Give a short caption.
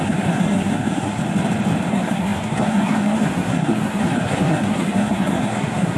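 Combine harvester running steadily while cutting paddy: a continuous low engine drone that does not change.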